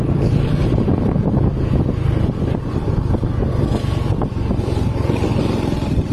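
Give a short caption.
Motorcycle engine running steadily at cruising speed, heard from on board, with wind noise on the microphone.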